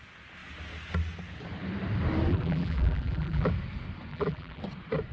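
Several sharp metallic clinks, each with a short ring, as steel gas pipe fittings are handled and turned by hand at a gas meter outlet. A rumbling rush of wind on the microphone swells in the middle and then fades.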